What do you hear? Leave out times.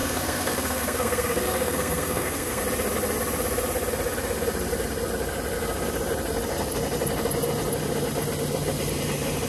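Kubota ER470 combine harvester's diesel engine running steadily while its unloading auger pours threshed rice grain into a bag, the falling grain giving a continuous hiss over the engine hum.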